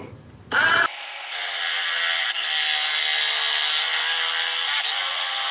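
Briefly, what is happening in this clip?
Milwaukee M18 Fuel impact driver turning a 7/32-inch titanium-coated drill bit into half-inch steel angle iron.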